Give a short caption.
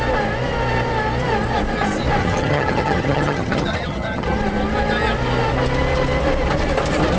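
Rally car engine heard from inside the cabin at speed on a dirt stage, revving up and dropping back again and again as it climbs through the gears, over a steady rumble of tyres on loose ground.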